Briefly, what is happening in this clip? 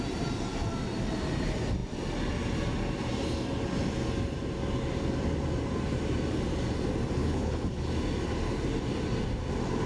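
Airbus A330's Rolls-Royce Trent 700 turbofans running at taxi thrust as the airliner rolls slowly past: a steady jet whine over a low rumble.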